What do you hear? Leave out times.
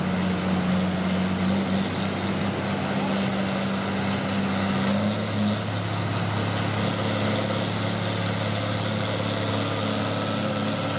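John Deere 4020 diesel tractor engine running hard under full load as it drags a pulling sled.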